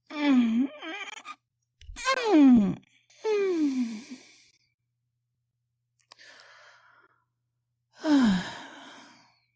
AS086508 joy
voice of user AS086508